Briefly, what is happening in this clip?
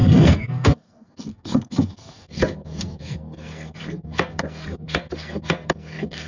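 Metal tongs clicking and clanking against a roasting tray and an aluminium stockpot as roasted pieces are moved into the pot, over a low steady hum. Later, water runs into the pot.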